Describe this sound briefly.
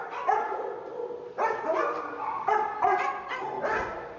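Many shelter dogs barking and yipping at once in their kennel runs, the barks overlapping without a break.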